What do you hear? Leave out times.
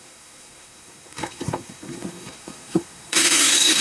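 Wooden boards and clamps knocking and clattering as they are handled on a wooden workbench.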